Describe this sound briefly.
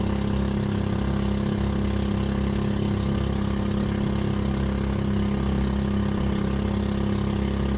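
Outrigger boat's engine running steadily under way, a constant drone.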